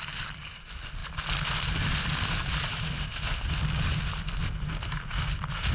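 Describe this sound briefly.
Rushing water in a canyon.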